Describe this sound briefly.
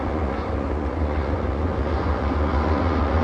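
Canadian Pacific freight train's diesel locomotives approaching and drawing alongside, their engine drone growing steadily louder and clearer, over a low rumble of blizzard wind.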